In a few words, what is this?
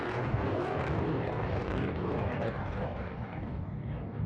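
jet engine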